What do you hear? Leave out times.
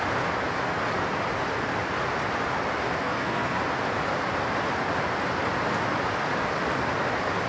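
Steady rain falling on leafy trees, an even hiss with no distinct drops standing out.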